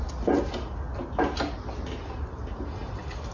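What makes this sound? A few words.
engine stand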